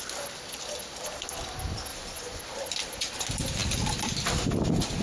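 Hand handling noise at the fittings of an LPG vaporiser: a few small clicks, then a louder, rough low rumble about four to five seconds in.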